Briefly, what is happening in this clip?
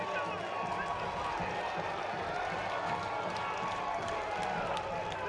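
Ballpark crowd noise after a grand slam: a steady din of many voices shouting and cheering at once, with no single voice standing out.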